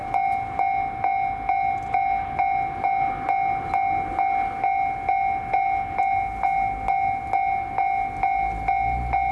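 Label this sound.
crossing bell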